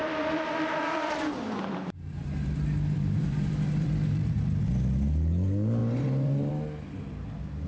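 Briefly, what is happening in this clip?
Performance car engines revving hard and accelerating away one after another, their pitch climbing and dropping back with each gear change.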